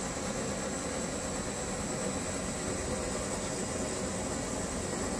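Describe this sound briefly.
Brass kerosene pressure stove (Primus-type babour) burning, its burner giving a steady, unchanging hiss.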